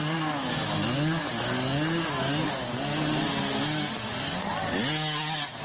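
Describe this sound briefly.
Small youth dirt-bike engines revving up and down as the bikes ride a muddy trail, several at once, their pitch rising and falling.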